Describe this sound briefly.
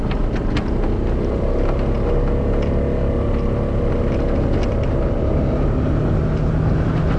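A motor vehicle's engine running steadily under load up a hill, with tyre noise and wind buffeting the microphone in frequent crackling gusts.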